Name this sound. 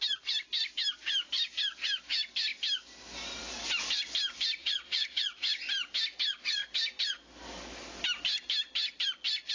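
cockatiel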